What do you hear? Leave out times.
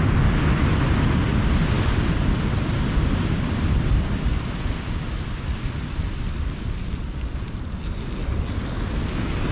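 Wind buffeting the microphone over surf on the beach.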